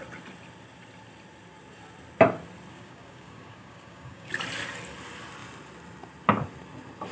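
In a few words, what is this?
pouring water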